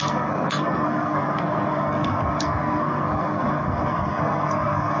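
Steady background noise with a faint hum. A few light clicks come from a small microphone capsule and a soldering iron being handled.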